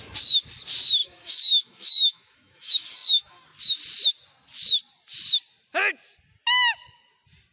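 A pigeon keeper whistling loudly in quick repeated short, sharp high whistles, each dipping at its end, to call the flying pigeons home. Near the end comes one long whistle sliding down in pitch, then a last short whistle.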